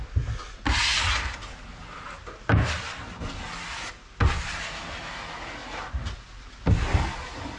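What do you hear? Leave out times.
Plastic squeegee spreading oil across a sapele plywood panel in repeated scraping strokes, with sharp knocks now and then.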